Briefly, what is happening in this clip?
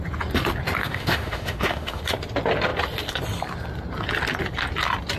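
Dogs eating dry kibble: irregular, quick crunches of chewing.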